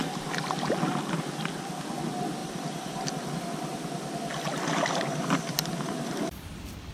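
Small clicks and knocks from handling a spinning rod and reel in a kayak, over a steady hiss and a faint steady tone. About six and a half seconds in, the sound cuts abruptly to quieter outdoor ambience with a low wind rumble.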